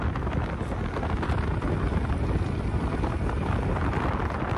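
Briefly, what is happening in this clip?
Loud, steady wind buffeting the microphone on a moving motorbike, with the bike's running noise mixed in.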